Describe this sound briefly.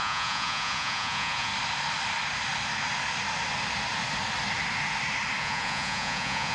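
Eurofighter Typhoon's twin EJ200 turbofan jet engines running at low power as the fighters taxi, a loud steady whine made of several high tones over a rushing noise.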